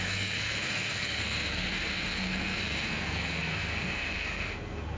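Joyetech eGrip 2 e-cigarette being drawn on while its rebuilt 1-ohm nichrome RBA coil fires at 30 watts: a steady hiss of air and vaporising liquid that cuts off near the end.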